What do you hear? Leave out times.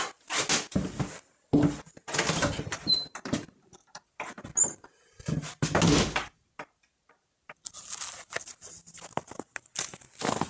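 Irregular knocks, thuds and short rustles, as of things being handled in a small room.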